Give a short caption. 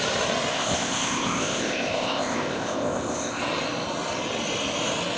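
LPG spray torch (gas-gun burner) burning with a steady, continuous hiss of the flame, its tone wavering slightly as the torch is swept back and forth low over the floor.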